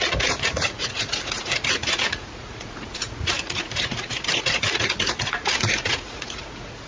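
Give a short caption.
A small paintbrush dabbing and scrubbing watered-down school glue onto a tea bag laid on a plastic cereal-box liner.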